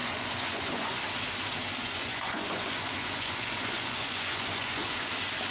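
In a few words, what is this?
stir-fry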